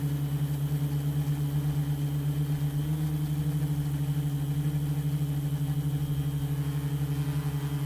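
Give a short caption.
Tarot 680 Pro hexacopter's electric motors and propellers in flight, a loud steady buzzing hum whose pitch shifts slightly now and then.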